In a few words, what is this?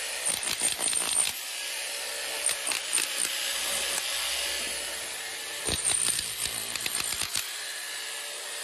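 demolition hammer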